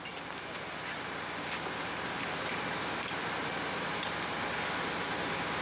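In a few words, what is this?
vehicle engine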